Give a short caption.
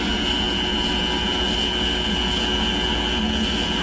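Radio-controlled Wedico Cat 966 scale wheel loader running as it works its bucket in sand: a steady whining mechanical drone.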